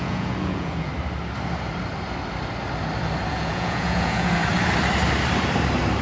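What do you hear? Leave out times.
Diesel city buses running through a bus terminal.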